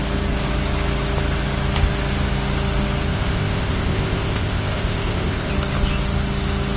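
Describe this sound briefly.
Vehicle engine running at a steady speed, a constant drone with road noise underneath.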